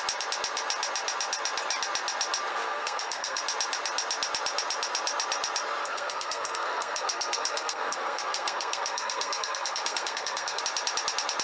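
Cross-peen hammer striking hot mild-steel flat bar on an anvil in a fast, even run of blows, several a second, with the anvil ringing between strikes: texturing the rose petals.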